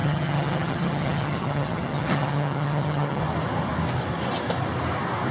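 Busy city street ambience: a steady traffic rumble with a motor vehicle's engine hum that fades about one and a half seconds in, and one brief click near the middle.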